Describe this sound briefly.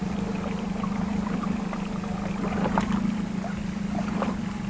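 Boat's outboard motor idling with a steady, slightly pulsing hum while a heavy rod-and-reel is cranked against a hooked fish. A few sharp knocks from the gear stand out.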